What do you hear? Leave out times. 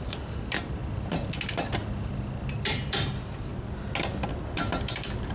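Click-type torque wrench set to 110 lb-ft clicking as it reaches torque on each wheel lug nut. The socket and extension clink as they go onto the nuts. The clicks come irregularly, singly or in quick clusters, as the nuts are checked one after another.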